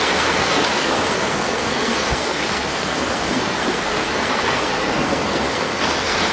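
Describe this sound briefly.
Steady wash of small waves on a shore.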